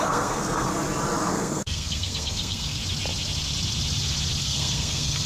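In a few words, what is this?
golf club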